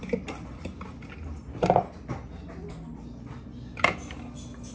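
Kitchen handling noises from seasoning raw chicken drumsticks by hand: a louder rustling knock about one and a half seconds in, then a sharp clink of a fork against the bowl a little over three and a half seconds in.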